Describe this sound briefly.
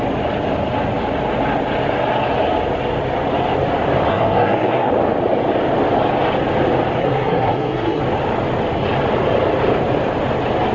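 Helicopter landing.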